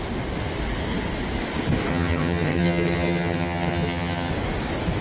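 Steady rush of sea surf against a rocky shore, with wind buffeting the microphone and a small knock about two seconds in.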